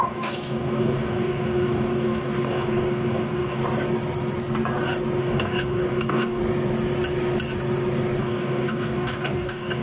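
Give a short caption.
Metal spatula scraping and clacking against a frying pan.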